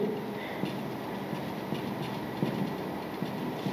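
Marker pen writing on a whiteboard: faint scratching strokes over a steady hum of room noise.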